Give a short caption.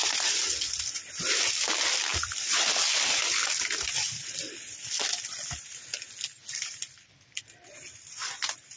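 Footsteps crunching and rustling through dry undergrowth in irregular bursts.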